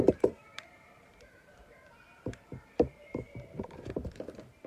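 Clicks, taps and knocks of a plastic toy train engine being handled while a screwdriver works the screw of its battery compartment. A few louder knocks at the start, then scattered light clicks.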